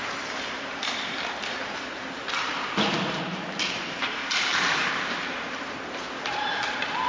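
Repeated sharp knocks and thuds from play in an echoing arena, the loudest about two and a half seconds in.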